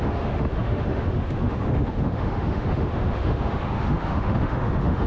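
Steady wind buffeting the microphone of a camera moving along a road, with a low rumble of vehicle and road noise beneath it.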